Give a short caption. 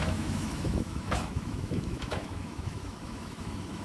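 JCB backhoe loader's diesel engine running steadily under load while the backhoe arm digs.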